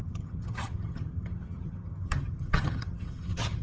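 Plastic front grille panel of a Ford Bronco being pulled free of its clips: several sharp clicks and cracks of plastic clips and panel edges giving way, spread over a few seconds, over a low steady hum.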